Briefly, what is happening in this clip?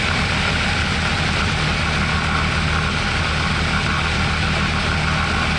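Tecnam P2002 Sierra's Rotax 912 four-cylinder engine and propeller running steadily in flight, heard inside the cockpit as an even, low drone.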